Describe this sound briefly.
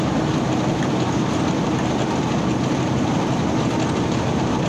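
Roller flour mill (atta chakki) machinery running at full production, a loud, steady mechanical din with a low hum underneath, unchanging throughout.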